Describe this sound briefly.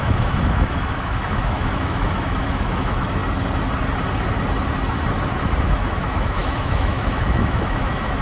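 Heavy diesel engines of a mobile crane and a semi-truck running steadily while the crane carries a steel truss.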